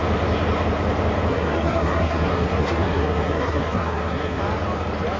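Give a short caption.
Taiwan Railways diesel-electric locomotive standing with its engine idling: a steady, even low hum that does not change. Faint voices of people nearby are heard over it.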